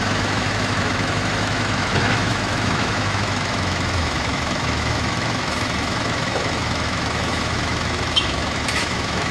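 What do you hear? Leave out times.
Heavy diesel engines of a tracked excavator and a wheel loader working a sand pile, running steadily, the engine note shifting up and down with the load.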